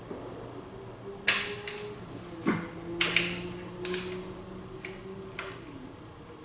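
Several faint, sharp clicks and taps, about six spread irregularly over a few seconds, over a low steady hum.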